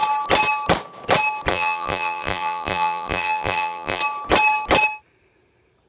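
Rapid 9mm pistol fire at a half-inch AR500 steel silhouette target, each shot answered by the plate's ringing, about two to three shots a second with one brief pause. The string cuts off abruptly about five seconds in.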